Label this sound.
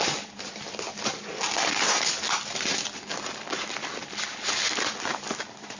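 plastic wrap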